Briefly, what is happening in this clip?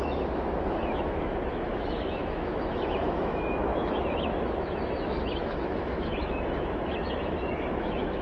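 Outdoor mountain-meadow ambience: a steady rushing noise with many short, high bird chirps scattered throughout.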